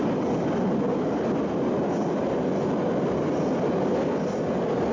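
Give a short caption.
Inside a running 81-717/714.5A metro car: steady loud rumble of wheels and running gear on the track.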